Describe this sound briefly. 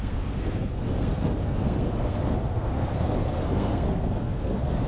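Wind buffeting the microphone of a car-mounted camera while driving, over a steady low rumble of road noise.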